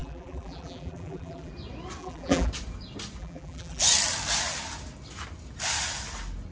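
Tool work on metal car parts: scattered small clicks and knocks, a sharp metal clank about two seconds in, then two short hissing bursts a little over a second apart.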